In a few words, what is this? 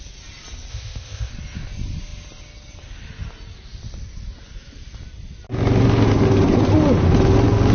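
go-kart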